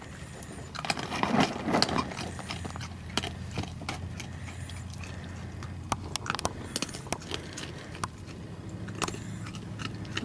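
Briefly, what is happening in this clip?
Young raccoons chewing and crunching food taken from a hand.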